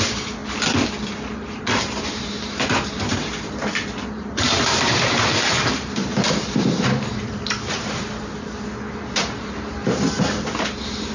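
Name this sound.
paper bag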